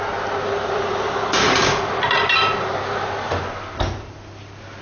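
A built-in oven is opened and a metal frying pan is set on its rack, with a clatter and a few ringing metallic clinks about halfway through. The oven door is then shut with a knock and a sharp clack about four seconds in.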